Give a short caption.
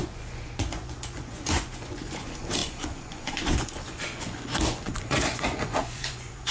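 Unboxing handling noise from a cardboard computer box: scattered clicks and knocks as scissors work at the packing tape on the box top.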